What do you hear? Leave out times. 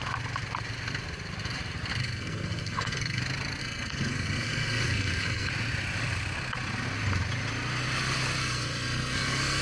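ATV engine running while riding a rough dirt trail, its pitch rising and falling with the throttle. About a dozen sharp knocks and clatters are scattered through.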